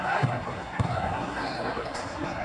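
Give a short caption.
Basketball bouncing on the gym floor during play, with players' voices calling out across a large, echoing sports hall.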